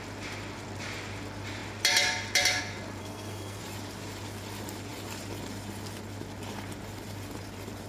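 Toffee of caramelized sugar, butter and cream bubbling and hissing in a steel pot as it is stirred, frothing after baking soda has gone in, over a steady low hum. About one and a half seconds in, the spatula knocks twice against the pot with a short metallic clink.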